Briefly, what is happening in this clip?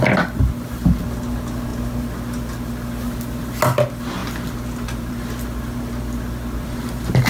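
Steady low hum.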